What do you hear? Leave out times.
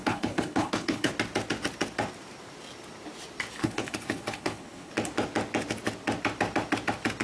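A stipple brush dabbing rust effect paste onto an embossed cardboard page.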